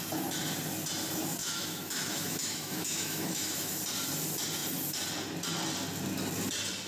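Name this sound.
hammer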